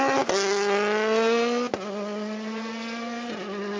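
A World Rally Car's 1.6-litre turbocharged four-cylinder engine running at high revs as the car drives along the stage, its pitch rising at first and then holding steady. It is broken by a sharp click about half a second in and again near two seconds, after which it is a little quieter.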